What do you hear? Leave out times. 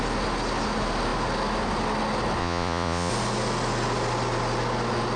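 Southern Class 171 Turbostar diesel multiple unit pulling in along the platform, its underfloor diesel engines running with a steady low drone.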